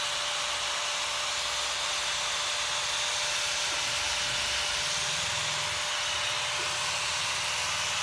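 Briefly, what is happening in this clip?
Unused Makita 100 mm angle grinder (100 V, 670 W) running free with no load, a steady whine.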